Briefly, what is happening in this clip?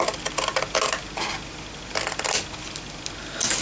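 Scissors making a few short, quiet snips trimming a thin strip of gold card, with light rustling of card being handled.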